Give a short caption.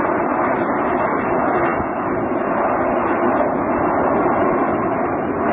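A Harrier jump jet hovering. Its Rolls-Royce Pegasus vectored-thrust turbofan makes a loud, steady jet noise with no change in pitch.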